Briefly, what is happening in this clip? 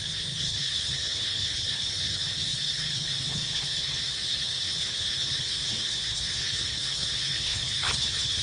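Steady high-pitched chorus of insects, a constant drone without a break, over a low rumble.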